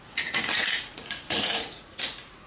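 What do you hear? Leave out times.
Metal hand tools clinking and clattering as they are handled and set down.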